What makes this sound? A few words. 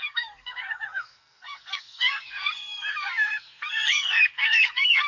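bird flock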